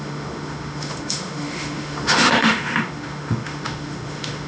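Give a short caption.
Small metal hand tools clicking and scraping on an opened smartphone while prying at its glued-in battery, whose pull tabs have broken off. The clicks are short and scattered.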